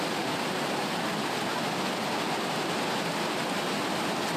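Steady, even rush of a flooded river in spate, its fast brown water running over the banks and car parks.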